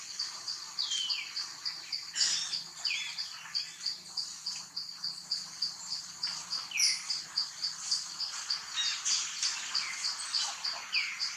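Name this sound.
insects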